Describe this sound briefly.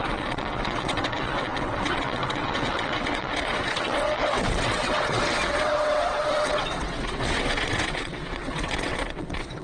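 Road and engine noise inside a car at highway speed.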